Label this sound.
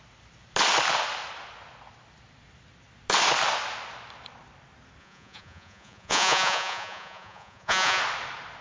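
gunshot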